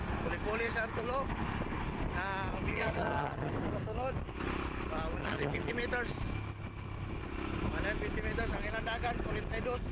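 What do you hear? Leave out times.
Yamaha motorcycle engine running steadily at cruising speed, about 40 km/h, with voices heard over it.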